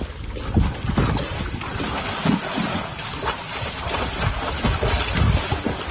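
Pool water splashing and churning as a dog paddles and dives, in irregular splashes, with wind buffeting the microphone.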